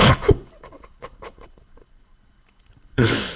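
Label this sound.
human voice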